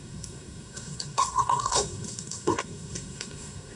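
Light clicks and taps of small hard plastic and glass pieces being handled, with a short squeak about one and a half seconds in. A red nail polish bottle is picked up and its cap twisted.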